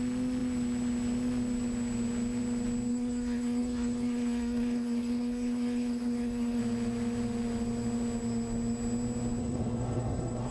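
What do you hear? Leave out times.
TBS Discovery Pro quadcopter's electric motors and propellers running steadily in flight, a steady whine heard from the camera on board.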